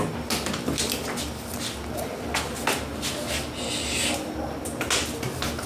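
Light, sharp taps and clacks at irregular intervals, about eight in all: fabric-covered cardboard rings thrown in a ring toss landing on the table, plastic bottles and floor.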